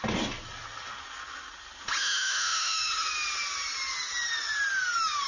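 Flywheel friction motor of a 1980-ish Tonka Clutch Popper pickup toy car, first wound up with a rubbing whir as its wheels are pushed back and forth across the bench. About two seconds in, a loud high-pitched whine starts suddenly and falls steadily in pitch as the free-spinning flywheel runs down. The whine is the toy's turbo sound, a little plastic piece vibrating against the dust cover; the motor is working fine.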